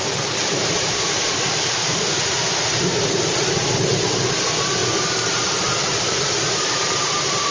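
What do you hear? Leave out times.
Heavy wind-driven rain and strong wind in a severe thunderstorm: a loud, steady rush.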